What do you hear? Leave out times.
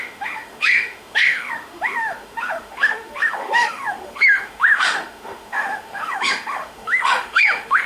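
Three-week-old Australian Labradoodle puppies yipping and whimpering in short, high-pitched calls.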